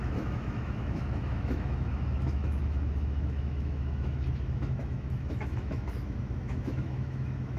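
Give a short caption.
Pakistan Railways GEU-20 diesel-electric locomotive pulling away, its diesel engine running loud and steady as it passes close.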